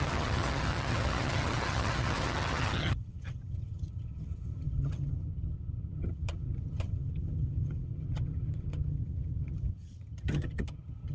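A steady rushing noise that cuts off abruptly about three seconds in. It gives way to a steady low rumble with scattered sharp crunches, from footsteps in snow on a steep climb.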